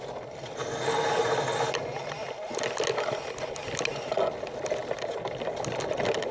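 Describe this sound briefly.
Mountain bike ridden fast, heard close up: steady tyre and wind noise, with the chain and bike rattling and sharp knocks over bumps on a dirt trail.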